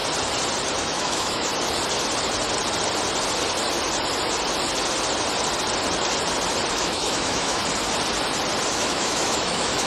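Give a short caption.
Steady, dense rain, an even wash of noise with no single drops standing out and no change in strength.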